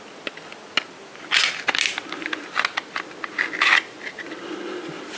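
Glock 27 pistol being field-stripped by hand: a series of sharp metallic clicks and clacks as the slide lock is pulled down and the slide is worked forward off the frame, the loudest pair about one and a half seconds in.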